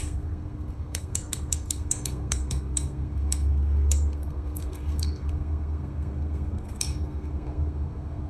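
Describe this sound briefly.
Seiko 5 Sports SRPD65K1's unidirectional steel bezel being turned by hand.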